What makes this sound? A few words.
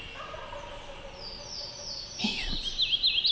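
turkey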